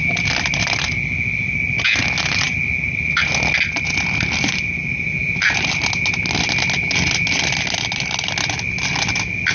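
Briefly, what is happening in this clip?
Steady high-pitched chirring of night insects, crickets, with scattered sharp taps and knocks of kittens' paws on a wooden plank floor as they pounce on a cockroach.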